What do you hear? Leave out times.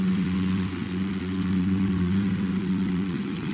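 Kubota DC70 rice combine harvester's diesel engine and machinery running steadily, a constant low drone with a mechanical clatter over it.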